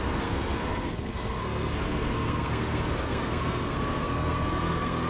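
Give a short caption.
Onboard sound of a Sodi GT5R kart's 270 cc, 9 hp four-stroke engine under full throttle.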